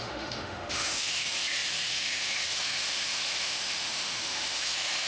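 Fish pieces lowered into hot oil in a kadai, sizzling. A loud, steady hiss starts suddenly about half a second in and grows louder again about four and a half seconds in, as a second piece goes in.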